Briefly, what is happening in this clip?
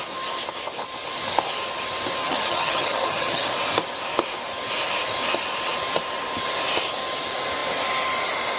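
MOOSOO K17 cordless stick vacuum running with a steady high motor whine and rushing air as its hose nozzle sucks dog fur out of car floor carpet, with small knocks of the nozzle against the carpet and trim.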